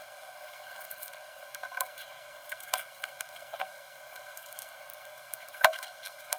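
Scattered small clicks and taps of hands handling wires and small parts on a workbench, with one sharper click about six seconds in.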